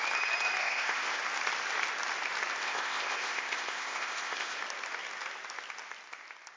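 Audience applauding, with a brief high-pitched cheer in the first second; the clapping fades out over the last couple of seconds.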